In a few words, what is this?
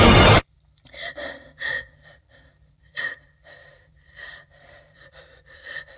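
film score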